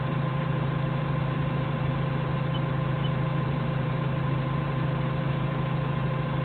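Forklift engine idling steadily, a low even hum heard from the cab.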